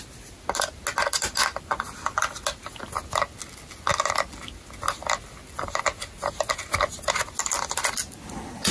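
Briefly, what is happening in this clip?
A small T6 Torx screwdriver backing screws out of the plastic base of a Google Nest Mini: a run of small, irregular clicks and ticks as the bit turns and the plastic housing is handled.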